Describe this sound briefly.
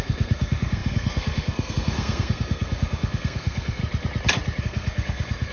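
Royal Enfield motorcycle engines running with a rapid, even exhaust pulse.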